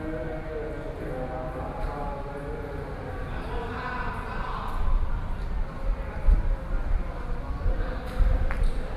Outside the stadium, Buddhist Puja chanting voice, A group of elderly people are playing ball hammer, Binaural recordings, Zoom H4n+ Soundman OKM II